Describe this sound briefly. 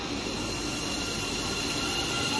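Siemens Mireo electric multiple unit (DB class 463) on the move along the platform, with the rumble of wheels on track.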